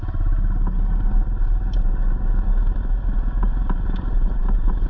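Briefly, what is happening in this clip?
Honda 125 dirt bike engine running steadily while the bike is ridden.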